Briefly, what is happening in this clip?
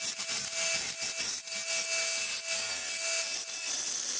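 Turning tool cutting a spinning wood blank on a lathe: a steady scraping hiss from the tool edge.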